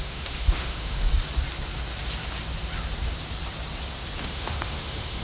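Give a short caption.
Woodland ambience.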